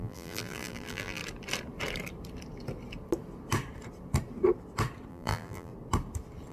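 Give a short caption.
A boiled egg knocked against a desk to crack its shell.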